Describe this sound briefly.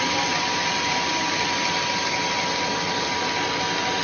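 Homemade band sawmill running without cutting: a steady whirring machine noise with a thin, constant high whine.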